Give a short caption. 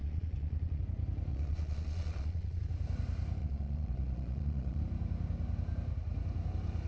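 Yamaha Kodiak ATV engine running hard as the quad spins circles through mud.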